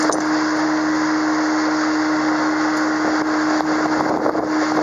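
A pontoon boat's outboard motor running steadily underway, a constant hum under wind and water rushing past the boat.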